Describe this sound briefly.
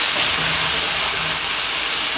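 Chicken pieces sizzling in hot oil in a nonstick frying pan with a steady hiss, stirred and turned with a wooden spatula that scrapes now and then. The chicken is frying until browned.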